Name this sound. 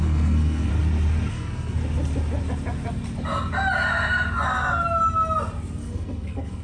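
rooster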